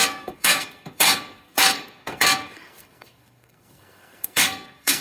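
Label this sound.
hammer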